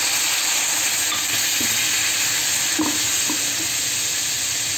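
Water sizzling and hissing in a hot pan where it has just been poured onto powdered jaggery, the hiss slowly easing off as the pan cools. A couple of light knocks come about one and a half and two and a half seconds in.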